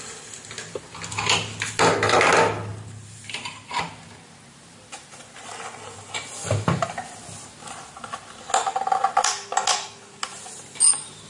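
Clicks, knocks and rattles from a wall fan and its plug being handled on a workbench. A low hum runs for about two seconds near the start, and a cluster of sharp clicks comes near the end.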